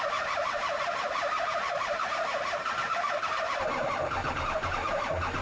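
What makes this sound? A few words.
diesel engine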